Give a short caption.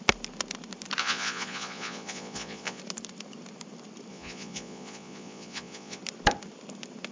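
Irregular crackling and popping over a steady hiss.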